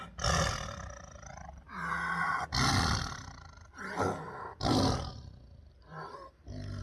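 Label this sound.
tiger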